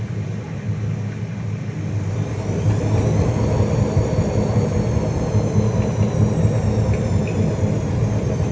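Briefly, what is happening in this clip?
Privileg top-loading washing machine running with a loud, steady rumble.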